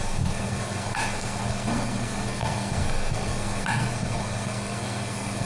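Three sharp computer mouse clicks in the first four seconds, a little over a second apart, over a faint steady hum.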